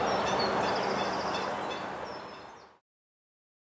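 Lakeside outdoor background with faint bird calls, slowly fading out over about three seconds into complete silence.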